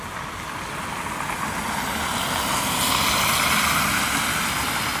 Sound effects > Vehicles
A car passing by from distance near insinnöörinkatu 60 road, Hervanta aera. Recorded in November's afternoon with iphone 15 pro max. Road is wet.
tampere, vehicle, rain